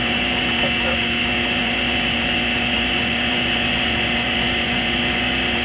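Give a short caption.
Seagate ST-212 MFM hard drive running with its cover off, the spindle giving a steady whine and hum while the stepper-driven head actuator makes a few scattered clicks as it seeks. It is retrying failed reads on its damaged platter, stepping back to track 0 before each retry.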